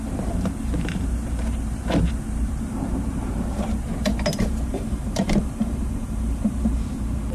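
A few light clicks and knocks from a multimeter and its test leads being handled against a metal electrical box, over a steady low background hum.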